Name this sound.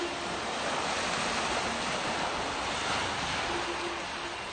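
waves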